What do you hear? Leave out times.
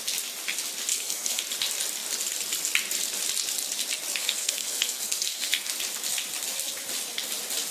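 Heavy rainwater falling and splashing in a dense, steady patter of drops, the water that is flooding the building.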